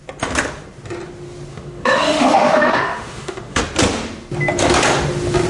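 A plate clattering as it is set into a Bosch built-in microwave, the door shutting with a knock about four seconds in, a short keypad beep, then the microwave starting up and running with a steady hum.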